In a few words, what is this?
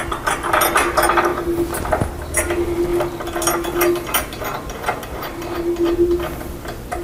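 luggage rack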